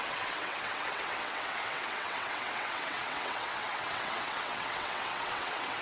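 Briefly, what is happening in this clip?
Several postwar Lionel O-gauge trains running at once on three-rail tubular steel track: a steady, even whirring hiss of wheels and motors that does not change in level.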